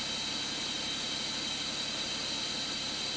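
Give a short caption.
Cummins ISX15 inline-six diesel engine idling steadily, with a steady high whine over its running.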